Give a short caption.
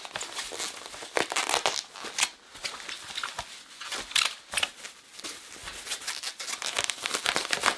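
Bubble wrap being pulled apart and unwrapped by hand, crinkling and rustling irregularly, with tape being peeled off it.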